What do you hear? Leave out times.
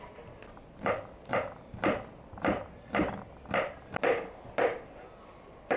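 A kitchen knife chopping a green pepper on a wooden cutting board.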